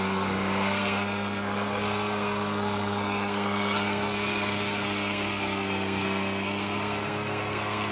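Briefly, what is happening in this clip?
Ford Ranger pickup's engine held at high revs, near redline, in a burnout with the rear tyres spinning in place.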